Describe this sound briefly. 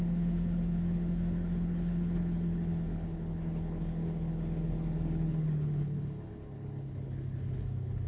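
A vehicle's engine running steadily as it drives along.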